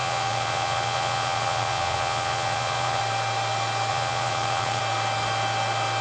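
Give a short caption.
Homemade 1500-watt induction heater running under load: a steady electrical hum with a thin high whine over an even, fan-like hiss, while the metal rod in its work coil heats to a red glow.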